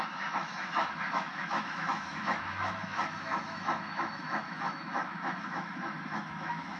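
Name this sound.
steam locomotive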